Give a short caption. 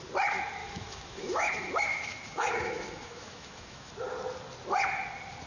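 A young Labrador retriever barking: a string of short, sharp barks with irregular pauses between them.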